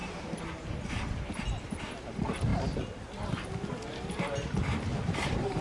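Hoofbeats of a cantering show-jumping horse on sand footing, a run of dull thuds.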